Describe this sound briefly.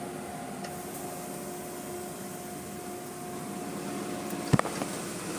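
Automatic car wash machinery running, heard from inside the car.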